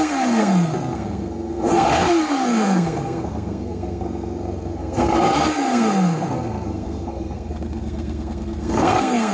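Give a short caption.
Yamaha engine of a 1000cc grasstrack sidecar outfit running.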